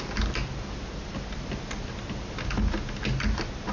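Computer keyboard and mouse clicks, scattered: a few taps near the start and a quick run of clicks in the last second and a half, over a faint steady hum.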